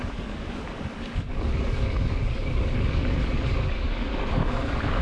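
Wind buffeting the microphone: a loud, steady rush of noise with gusty rumbling at the low end, with a brief dip just under one and a half seconds in.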